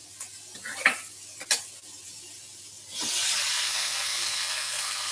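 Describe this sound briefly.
Vegetables frying in a pan, with a few light clicks from a can being opened.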